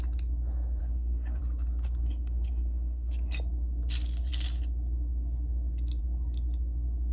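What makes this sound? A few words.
Lego bricks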